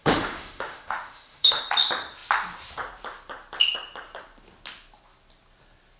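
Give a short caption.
Table tennis ball being played in a rally: a quick series of sharp clicks as it strikes the paddles and the table.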